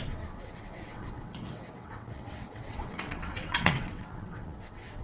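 Light, irregular clicks and taps of the white plastic casing of a FIMI X8 drone battery being handled and pulled apart as it is disassembled, with one sharper click about three and a half seconds in.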